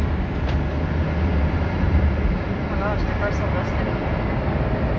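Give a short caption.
Road and engine noise inside a minivan's cabin while it drives in traffic.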